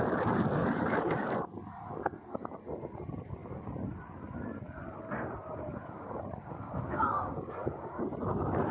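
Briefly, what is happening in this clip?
Spinning wild-mouse coaster car running along its steel track, with wind rushing over the microphone.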